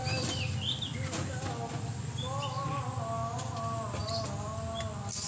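Outdoor ambience of small birds chirping over a steady high insect drone. Faint drawn-out calls sound from about halfway through, and there is a brief rustle near the end.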